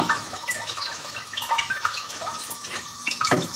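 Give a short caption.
Water trickling and dripping steadily from bowl to bowl of a small tiered ceramic tabletop fountain: a continuous patter of small drips.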